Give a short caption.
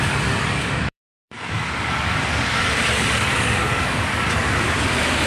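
Street traffic passing: a steady wash of car noise.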